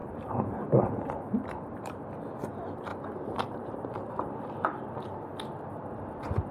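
Close-miked chewing and mouth sounds of a man eating roast chicken by hand, with scattered small wet clicks and smacks and a louder one about a second in.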